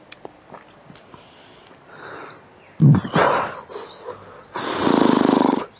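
A man's heavy sigh about halfway through, then a long, loud, rasping burp near the end, brought up by chugging fizzy cola.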